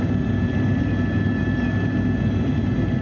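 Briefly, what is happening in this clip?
Helicopter cabin noise in flight: steady rotor and turbine drone with a constant high whine running over it.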